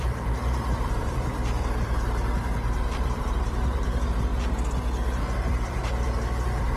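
An engine idling steadily, a deep continuous hum with a few faint clicks over it.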